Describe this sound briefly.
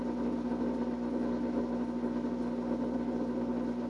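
A small motor-driven fan hums steadily with a low drone.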